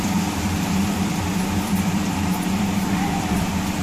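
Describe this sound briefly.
Chopped onions sizzling in hot oil in a steel kadai on a gas stove, over a steady low hum.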